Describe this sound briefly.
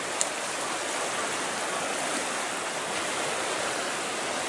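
Surf on a rocky shore mixed with wind through trees and grass.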